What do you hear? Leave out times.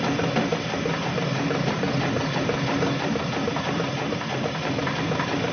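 Hightex #7373BP automatic spiral sewing machine running steadily, stitching a spiral seam through a stack of cloth discs for a buffing wheel, with a steady hiss over the mechanical noise.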